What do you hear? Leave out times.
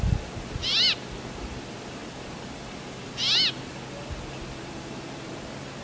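Brambling calling.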